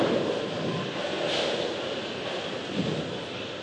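Low, steady background noise of a bowling centre hall, with faint swells and no single clear event.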